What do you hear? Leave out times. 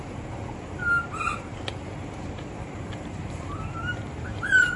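Baby monkey giving short high squeaks.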